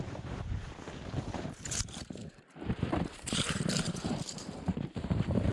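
Irregular scraping and crunching of snow as someone moves through deep snow, with wind buffeting the camera microphone. It stops abruptly near the end.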